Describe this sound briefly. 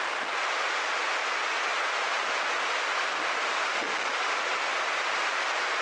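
Three-tiered waterfall running hard with snowmelt: a loud, steady rush of white water tumbling over rocks.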